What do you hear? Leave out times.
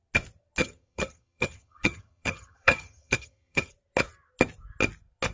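A pestle pounding chutney paste in a heavy stone mortar (rolu).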